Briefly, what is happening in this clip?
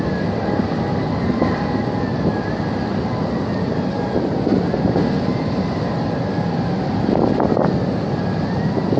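Wind buffeting the microphone in irregular gusts over a steady hiss of wind and harbour water.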